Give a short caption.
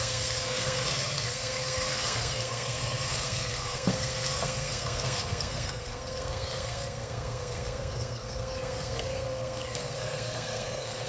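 Small portable cement mixer running: a steady motor hum, with the rushing noise of concrete mix tumbling in the rotating drum swelling and fading again and again.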